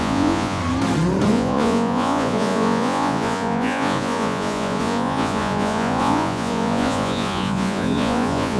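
A drifting car's engine revving up and down over and over, its pitch dipping and climbing again about once a second, with tyres squealing and skidding underneath.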